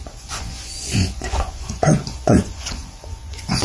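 A man's voice making a few short wordless sounds, spaced out with quiet between them.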